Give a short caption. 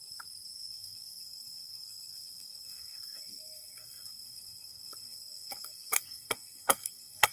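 Crickets and other insects chirring steadily at night.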